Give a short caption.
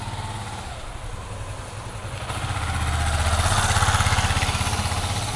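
Motorbikes riding past on a narrow street over a steady low rumble.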